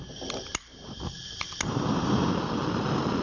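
A few sharp clicks, then about two seconds in a Bunsen burner lights and its flame runs with a steady rushing hiss.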